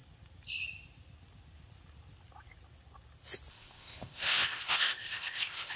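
A young macaque biting into and chewing a ripe mango, with a run of noisy bites from about three and a half seconds in. Under it runs a steady, high insect drone, and a brief falling squeak sounds right at the start.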